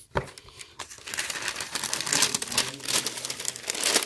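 White tissue paper crinkling as hands fold it back inside a cardboard shoebox, a run of dense crackles. A single knock about half a second in.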